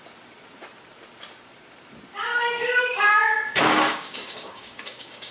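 A high-pitched, wavering cry lasting about a second and a half, from a cat or a small child, then a single sharp knock or bang, the loudest sound, followed by a few light clicks.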